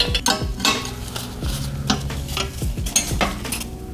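Metal hand tools clinking and scraping on the bolts of a Volvo 2.5T short block as it is unbolted: a string of irregular sharp metallic clicks, the loudest a little under a second in.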